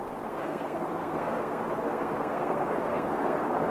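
Steady roar of the Phoebus-2A nuclear rocket reactor's hydrogen exhaust during a test run, heard from a distance, growing slightly louder.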